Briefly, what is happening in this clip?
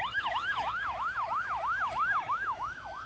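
Emergency vehicle sirens.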